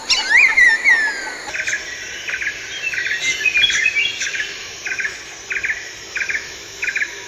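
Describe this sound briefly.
Forest ambience: assorted birds calling with short, sharp whistles and chirps over a steady high-pitched insect drone.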